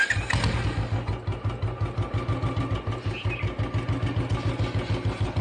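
Royal Enfield Bullet's single-cylinder engine starting, then idling with an even thump, about six or seven beats a second.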